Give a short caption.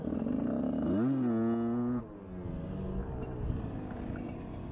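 Enduro dirt bike engine heard close up from the rider's helmet.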